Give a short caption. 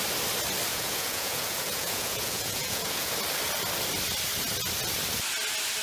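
Steam locomotive 46100 'Royal Scot' blowing off steam low at the front, near the cylinders.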